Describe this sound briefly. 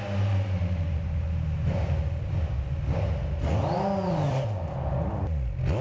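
Kawasaki Z1000SX inline-four through Toce three-port exhausts, echoing in a brick tunnel.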